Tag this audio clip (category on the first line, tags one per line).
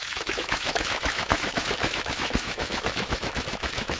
Soundscapes > Indoors
mixing
shaker
powder
H1n
MovoX1mini
water
shaking
drink
instant